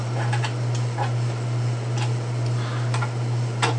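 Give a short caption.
Scattered light metallic clicks and taps as a grooving tool is handled and fitted into the tool post of a Proxxon mini lathe.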